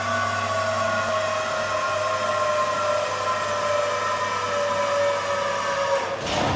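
Electric truck e-axle motor and gearbox running under load on a dynamometer: a steady low hum under several whining tones that slowly fall in pitch as the load torque climbs. A loud rush of noise comes in near the end.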